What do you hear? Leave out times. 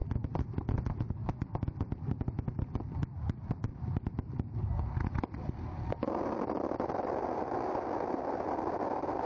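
Fireworks barrage fired at close range: a steady rushing roar.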